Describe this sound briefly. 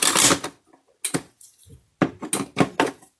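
The stiff slide switch on a Stafix X18i fence charger's plastic case being worked back and forth, freshly sprayed with contact cleaner.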